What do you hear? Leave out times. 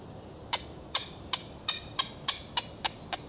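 Steady, high-pitched insect chorus of crickets and the like in summer woodland.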